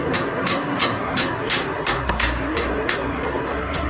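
Steady room noise with a regular soft ticking, about three ticks a second, and a low hum that comes in about two seconds in.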